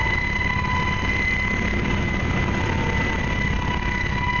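HH-60 Pave Hawk helicopter heard from inside its cabin: a steady rumble of engines and rotors with a constant high-pitched whine over it.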